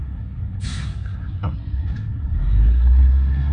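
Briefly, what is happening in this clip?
Heavy truck engine running and revving up.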